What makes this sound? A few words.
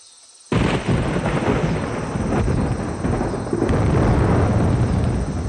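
thunder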